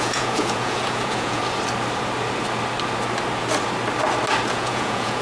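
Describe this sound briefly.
Origami paper being folded and creased by hand.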